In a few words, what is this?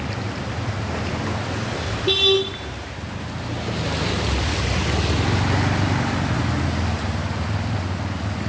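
flowing water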